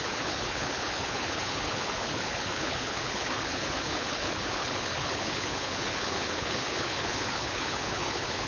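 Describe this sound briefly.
Steady hiss of spray jets playing over a Land Rover Defender body in a water-spray test booth.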